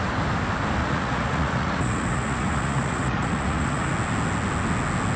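Steady outdoor ambience of distant traffic rumble with a faint continuous high-pitched whine, which shifts slightly a little over one and a half seconds in; no distinct events.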